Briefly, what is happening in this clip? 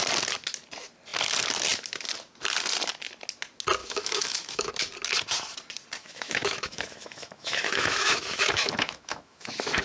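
Cardboard model-kit box and its paper instruction sheet being handled: irregular rustling, sliding and crinkling of card and paper in short bursts with brief pauses between.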